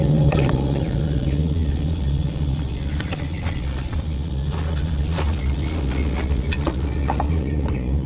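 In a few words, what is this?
cable handling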